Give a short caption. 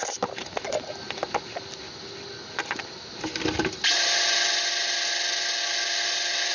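Small tools and knife parts clicking and knocking as they are handled on a workbench.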